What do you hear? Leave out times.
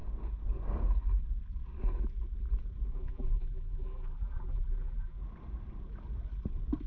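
Steady low wind rumble and water lapping around a small wooden outrigger canoe, with scattered sharp clicks and knocks from unhooking fish and handling the line.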